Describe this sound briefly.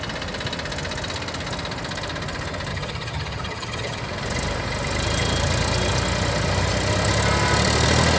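Massey Ferguson 245 DI tractor's three-cylinder diesel engine running steadily under load while pulling a rotavator through the soil.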